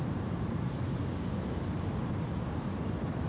Beveren, België - doel
quite day in the little village of DOEL
DOEL has to disappear for the expansion of the port of Antwerp